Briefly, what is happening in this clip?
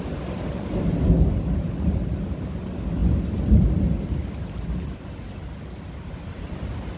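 Steady rain falling, with thunder rumbling.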